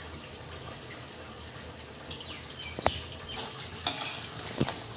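Metal ladle stirring cooked biryani rice in a large metal pot, with soft scraping and two sharp clinks of the ladle against the pot, about three seconds in and near the end.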